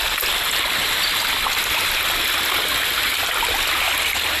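Shallow creek water running and trickling steadily over mud and stones, with a few faint clicks.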